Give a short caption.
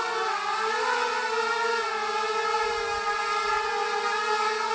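Mini hexacopter with inverted motors flying: the brushless motors and propellers give a steady multi-toned whine whose pitch wavers up and down as the throttle is corrected.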